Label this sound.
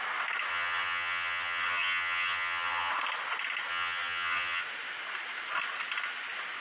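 motorcycle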